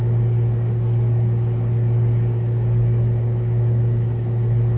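A steady low hum with a fainter, higher steady tone above it, unchanging throughout.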